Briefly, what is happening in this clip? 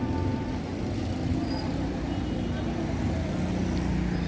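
City street ambience: a steady rumble of road traffic with cars and motorcycles passing, and indistinct voices of people nearby.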